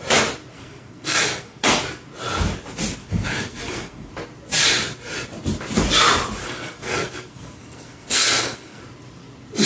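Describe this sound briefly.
A man breathing hard and fast from exertion during kettlebell swings, goblet squats and burpees.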